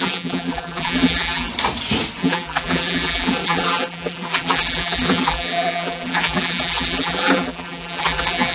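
Sewer inspection camera's push cable being pulled back out of the line: irregular clicks and rattles, several a second, over a low steady hum.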